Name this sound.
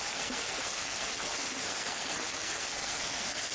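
stream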